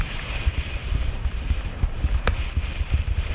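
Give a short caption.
Wind rumbling on the microphone of a camera riding on a descending mountain bike, with the tyres rolling over loose rock and dirt.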